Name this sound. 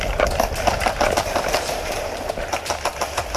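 footsteps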